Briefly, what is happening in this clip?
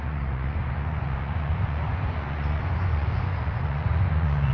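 A vehicle engine running with a steady low hum that swells and fades a couple of times.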